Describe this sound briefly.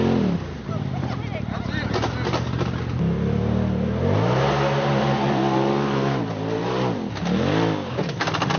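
Polaris RZR side-by-side engine revving hard in repeated surges, its pitch climbing and dropping again and again as the driver works the throttle up a steep dirt hill climb.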